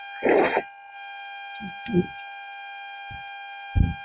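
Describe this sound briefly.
Scattered knocks and low thumps of objects, such as a seasoning bottle, being handled and set down on a wooden picnic table.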